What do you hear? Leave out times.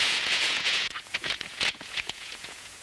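Hiss and crackle of an old optical film soundtrack, with scattered clicks and pops over a faint low hum.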